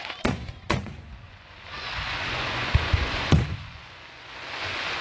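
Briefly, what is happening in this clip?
Aerial fireworks shells bursting in a display: about eight sharp bangs, some in quick pairs, with long swells of dense hiss between them.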